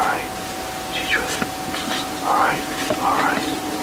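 Pokémon trading cards slid and flipped one past another in the hands: a few soft swishes of card on card with faint clicks of the edges.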